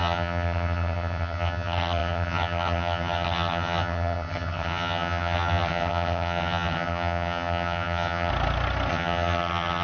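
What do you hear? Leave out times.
Ford 6610 tractor's four-cylinder diesel engine running steadily under load while pulling a disc plough through dry soil.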